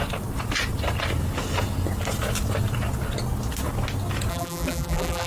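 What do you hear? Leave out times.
Close-miked mouth sounds of eating king crab legs dipped in thick sauce: many short wet smacks, clicks and slurps as the meat is sucked from the shell.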